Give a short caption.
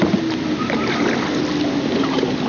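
Rope sliding and small knocks around a plastic kayak as a magnet-fishing magnet is thrown out on its rope, over river water and wind noise, with a faint steady hum through most of it.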